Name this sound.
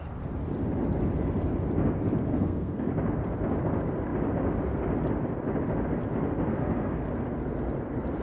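wind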